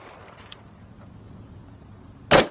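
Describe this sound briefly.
Springfield Armory 1911 Mil-Spec .45 ACP pistol firing Remington UMC rounds.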